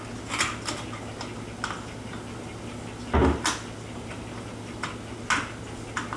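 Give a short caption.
Small metal clicks and clinks from a Remington 1100 semi-automatic shotgun's action as the carrier latch is refitted and the parts are worked by hand.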